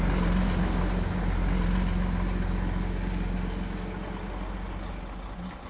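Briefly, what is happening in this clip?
A car's engine and tyre noise growing fainter as the car pulls away, over a low rumble of traffic.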